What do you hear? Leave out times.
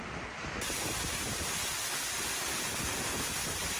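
Seljalandsfoss waterfall pouring into its plunge pool close by, a loud steady rush of falling water and spray, with wind gusting on the microphone.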